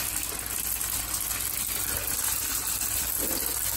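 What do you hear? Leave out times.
Spring rolls frying in hot oil in a frying pan: a steady, faint sizzling hiss, the sign that the oil is hot enough.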